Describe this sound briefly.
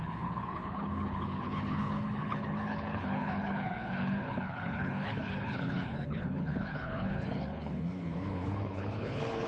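Drift cars' engines revving up and falling back again and again while their tyres squeal and skid as the cars slide sideways through the course.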